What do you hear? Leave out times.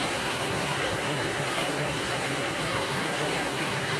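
Wood rotary cutting machine (veneer lathe) running, a spinning log being peeled into thin veneer against its knife: a steady, dense mechanical din with a faint steady high whine.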